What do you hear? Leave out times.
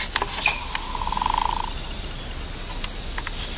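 Steady, high-pitched chorus of night insects such as crickets, trilling without a break. A few short, lower calls come through now and then, along with a few sharp clicks.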